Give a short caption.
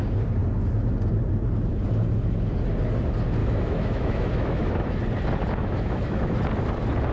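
Off-road vehicle's engine running steadily while driving, heard from inside the open cabin.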